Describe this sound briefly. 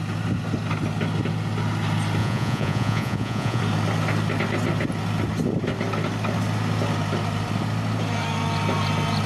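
Heavy diesel construction machine engine running steadily, with scattered clanks and knocks.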